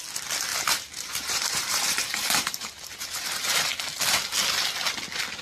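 Plastic bag crinkling and rustling as a handbag is taken out of its wrapping, with a couple of sharp crackles, the loudest about two seconds in.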